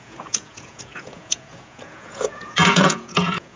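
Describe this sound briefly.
Eating sounds: chewing and scattered light clicks of a metal spoon and fork against the plate.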